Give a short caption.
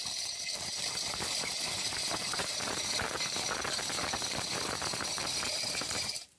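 Chain block's chain rattling and clinking as it is worked to lower a submersible pump on its pipe into a borewell.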